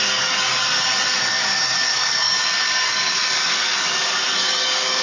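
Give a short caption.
Snik 10 hp electric chainsaw mill sawing lengthwise through a pine beam: a steady high whine with several steady tones over the rasp of the chain in the wood.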